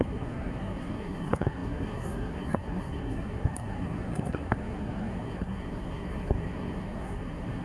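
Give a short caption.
Haircutting scissors snipping through hair in scattered short clicks, some in quick runs, over a steady background hum.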